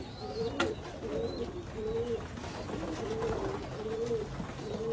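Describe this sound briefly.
Domestic pigeons cooing, several birds overlapping in a steady run of low warbling calls.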